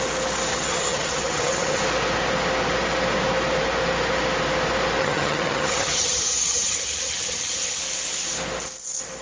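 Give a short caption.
Tanaka 6 kW laser cutter cutting 1/2-inch mild steel.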